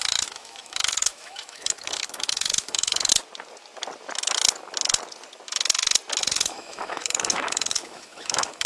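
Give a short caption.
Hand tools working on old wooden planks: a quick, irregular run of rasping strokes and sharp knocks, with a few short squeaks.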